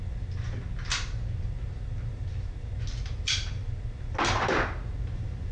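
Objects being handled on a table: a handful of short clacks and rustles, the loudest pair about four seconds in, over a steady low hum.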